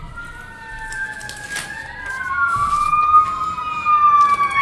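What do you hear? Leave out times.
Emergency vehicle siren wailing.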